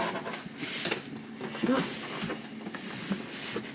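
Cardboard packaging of a large box rubbing and scraping as it is handled, with a few sharp taps, the loudest about a second in. A brief faint voice sound about two seconds in.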